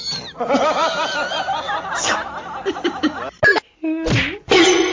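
A woman laughing in a wavering, giggly voice for about three and a half seconds. After a brief gap, a short low sound and then a short loud burst near the end.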